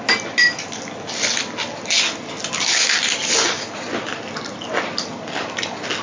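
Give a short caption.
A metal spoon clinks against a small glass bowl while tamarind water is spooned onto puris.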